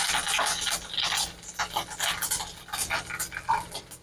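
Mustard seeds, curry leaves and dried red chillies sizzling and crackling in hot oil, with irregular pops that thin out toward the end.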